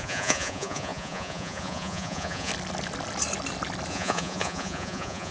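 A metal spoon scraping and clinking against a steel bowl of cooked chicken pieces, a few sharp clicks over a steady hiss.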